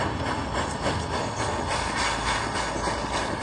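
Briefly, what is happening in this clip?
Jeweller's gas torch flame hissing steadily while it heats a twisted gold wire to a glow.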